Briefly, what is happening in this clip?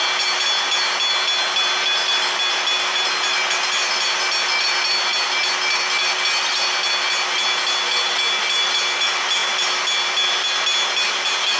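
Level crossing warning bells ringing in a steady repeating pattern over a steady rushing noise, signalling a train approaching the crossing.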